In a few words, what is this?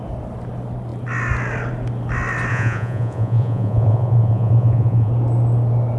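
crow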